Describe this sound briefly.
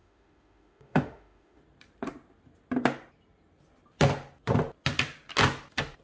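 Silicook plastic food-storage containers and lids being handled on a tabletop: irregular knocks, taps and thunks as boxes are set down and lids pressed on, with rubbing of plastic on plastic.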